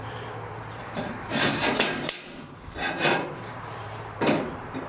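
Metal handling noise as a plasma-cut steel part and a micrometer are worked against the steel table: three bouts of scraping and rubbing, the first the longest, over a steady low hum.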